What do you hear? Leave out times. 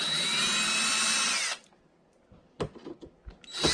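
A DeWalt 20V cordless drill/driver with a small Torx bit backing screws out of an RV switch panel.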